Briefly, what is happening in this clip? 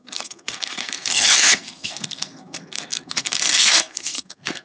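Panini sticker packets being torn open in several rips.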